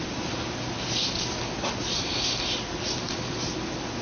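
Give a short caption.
Pens scratching on paper as notes are written at a table, in short scattered strokes over a steady low room hum.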